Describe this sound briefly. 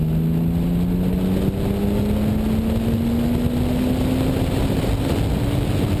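1998 BMW E36 M3's straight-six engine driven hard on a race track, heard from outside the car.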